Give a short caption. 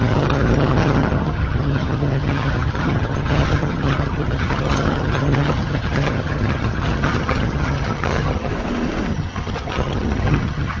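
Wind rushing over the microphone of a camera on a mountain-bike rider descending a rough trail, with constant rumble and many short rattling jolts from the bike over rocks and bumps.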